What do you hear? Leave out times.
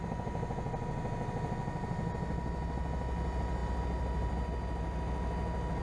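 Helicopter engine and rotor heard from inside the cabin.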